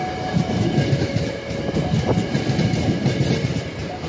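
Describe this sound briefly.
Level-crossing warning alarm sounding two alternating tones.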